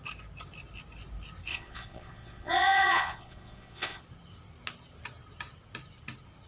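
A farm animal calls once, about two and a half seconds in, with a short high, arched cry that is the loudest sound. Around it come scattered sharp clicks of a knife cutting hands of green bananas from the bunch.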